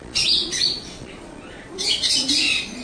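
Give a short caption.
Caged green leafbird (cucak hijau) singing: a long, lively run of quick, varied chirps and whistled notes, with short pauses between phrases.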